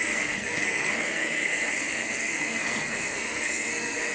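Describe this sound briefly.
Steady machine drone and hiss of a CNC angle-steel punching and cutting line's hydraulic power unit and oil-cooler fan running, with a few brief knocks.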